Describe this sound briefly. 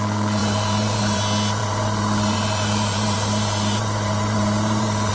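Bench grinder's electric motor running steadily with a strong hum, spinning a rubber-faced wheel while a small knife blade is held against it for sharpening.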